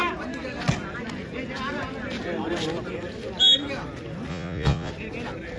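Volleyball struck by hand in sharp single smacks, about a second in and again just before the five-second mark and near the end, over crowd chatter. A short, shrill referee's whistle blows a little past halfway, before the serve.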